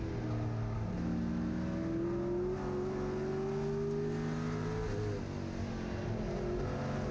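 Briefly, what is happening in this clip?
Race car engine heard from inside the cockpit, running hard on track. It climbs in pitch under acceleration and drops back at each shift or braking zone, several times over.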